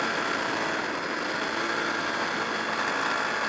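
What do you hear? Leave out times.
Ducati 1098 superbike's V-twin engine running hard at track speed.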